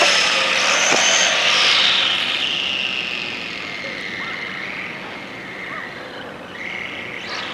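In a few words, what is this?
RC truck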